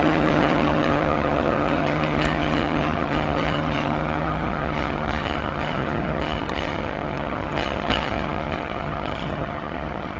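A Great Western Railway Intercity Express Train moving away over the pointwork: a steady hum from the train that slowly fades, with its wheels clicking over rail joints and points for several seconds.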